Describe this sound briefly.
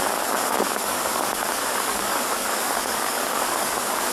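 Steady hiss of an old optical film soundtrack, with a few faint crackles and no other sound.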